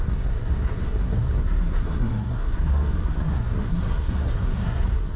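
Steady low road and engine rumble of a car driving at speed on a motorway.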